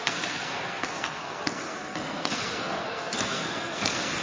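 Basketballs bouncing on a hardwood-style gym floor, irregular thuds echoing in the hall, with voices around.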